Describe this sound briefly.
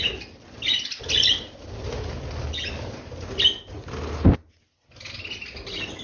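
Several budgerigars chirping and chattering in short bursts, with a low rumble underneath at times and a few sharp clicks.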